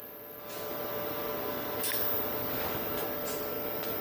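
Steady hiss of 75% argon / 25% CO2 shielding gas flowing through a MIG regulator's ball flowmeter as the flow is set, starting about a second in, with a faint steady hum under it. A single click about two seconds in.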